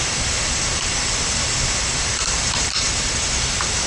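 Small Phillips screwdriver working the tiny screws out of an Acer Aspire One netbook's plastic underside: a handful of light, scattered clicks over a faint steady background.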